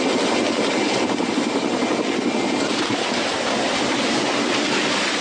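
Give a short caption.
Helicopter flying low and close, its rotor and engine running loud and steady as a dense, rapid chop.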